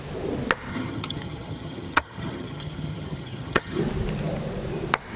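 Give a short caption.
Tree knocks.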